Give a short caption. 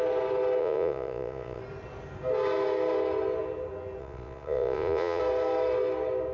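Amtrak passenger train's horn sounding a long series of warning blasts for street running, about nine in all, mostly long with a few short ones, each a steady multi-note chord. Underneath, the train's rumble grows louder as it approaches and draws alongside.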